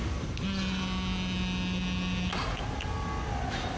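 A phone vibrating: a steady low buzz lasting about two seconds, cut off by a sharp click.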